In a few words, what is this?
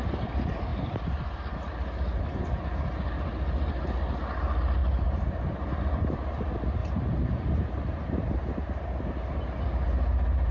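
diesel locomotive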